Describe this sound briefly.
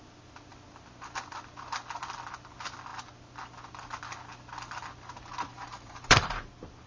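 Plastic Meffert's megaminx being turned fast, a rapid clatter of layer clicks in two flurries with a short pause between.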